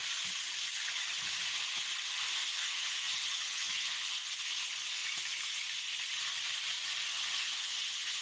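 Whole tilapia frying in hot oil in a steel wok, a steady sizzle, while a metal spatula turns the fish.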